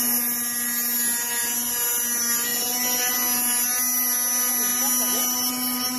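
A 12 V 775 DC motor spinning a small cutting disc at steady speed, giving a steady whine, as the disc grinds through a bundle of thin metal rods.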